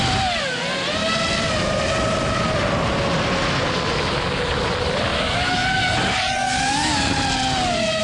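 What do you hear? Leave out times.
Five-inch FPV racing quadcopter's motors and propellers (Emax ECO II 2306 1700KV motors, Dalprop Cyclone props) whining, the pitch sliding up and down with throttle changes.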